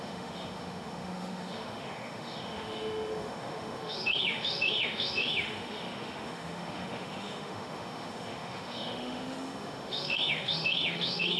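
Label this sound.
bird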